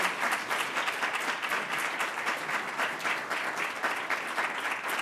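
Audience applauding steadily, a dense patter of many hands clapping, welcoming a speaker to the lectern.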